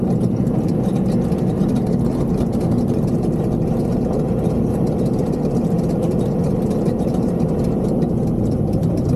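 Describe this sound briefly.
Engine of a 1300-horsepower sand rail running hard during a dune ride, its pitch rising and falling with the throttle.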